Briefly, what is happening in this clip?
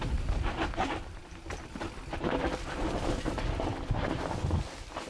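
Rocky Mountain 790 MSL mountain bike descending a dirt singletrack: an uneven rumble of tyres over the ground, the bike rattling and wind buffeting the microphone, with a few sharp knocks from bumps.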